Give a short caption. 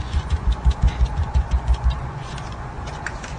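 Foam ink dabber tapping quickly on a paper card on a tabletop.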